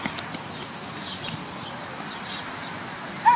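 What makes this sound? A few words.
birds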